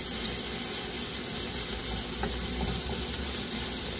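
Chopped onion just added to hot oil in a kadhai, sizzling steadily while being stirred with a wooden spatula.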